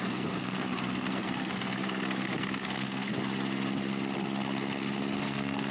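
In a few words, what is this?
helicopter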